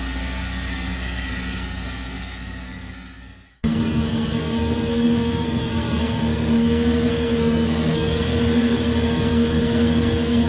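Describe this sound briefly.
Diesel farm machinery in a series of separate takes: a tractor driving.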